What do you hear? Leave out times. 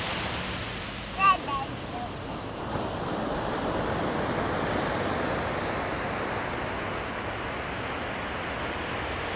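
Ocean surf washing onto a beach, a steady rushing that swells and eases as waves break.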